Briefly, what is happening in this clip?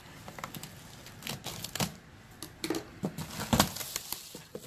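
Scissors cutting and tearing clear packing tape on a cardboard shipping box, with cardboard flaps rustling, crinkling and knocking as the box is opened.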